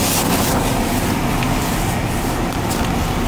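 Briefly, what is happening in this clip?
Pickup truck driving, heard from inside the cab: a steady rumble of engine and road noise.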